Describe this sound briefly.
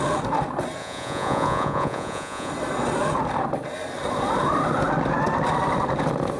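Toy car driving across a wooden floor, its small electric motor whining up and down in pitch again and again as it speeds up and slows, over a constant rattling rolling noise.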